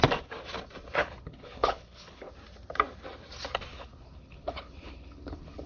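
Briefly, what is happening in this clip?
A 3D-printed hard plastic armrest being handled: irregular clicks, knocks and scraping of the plastic.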